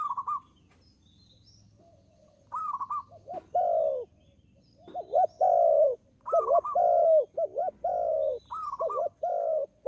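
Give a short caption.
A bird calling over and over in short, separate notes, each dipping slightly in pitch, in irregular groups with pauses between them.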